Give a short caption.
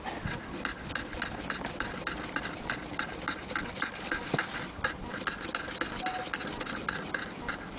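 Willcox & Gibbs chain-stitch sewing machine stitching through denim.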